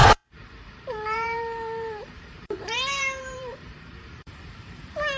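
A domestic cat meowing three times. Each meow is a clear, steady-pitched call of about a second, and the second one slides up before it levels off. A loud burst of noise cuts off abruptly just before the first meow.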